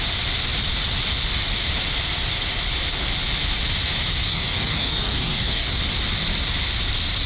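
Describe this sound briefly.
Steady rush of wind and road noise from a car driving at highway speed, heard through a car-mounted GoPro with wind buffeting the microphone, with a low rumble under a steady hiss.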